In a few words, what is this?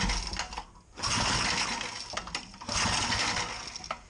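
pull-start engine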